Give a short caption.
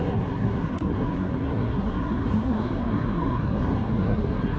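Oslo metro train running steadily, heard from inside the car: a continuous rumble of wheels on rails with a steady high tone over it.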